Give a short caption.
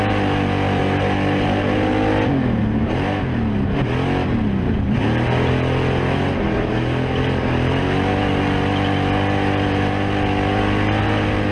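Factory stock dirt-track race car's engine running hard, heard from inside the cockpit. The revs hold high and steady for long stretches.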